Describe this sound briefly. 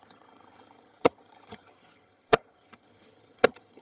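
A heavy stone pounding down on the top of a wooden fence post, driving it into the ground.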